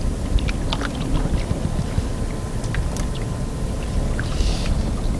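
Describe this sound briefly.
Steady low rumble aboard a small fishing boat, with scattered light clicks and taps as the fishing line and baited hook are handled.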